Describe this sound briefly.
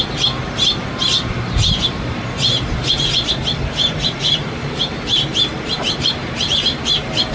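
House sparrows and house finches chirping, a fast unbroken run of short high chirps.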